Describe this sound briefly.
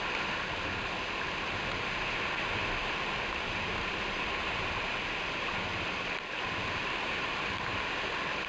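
Fast river water rushing steadily over rocks.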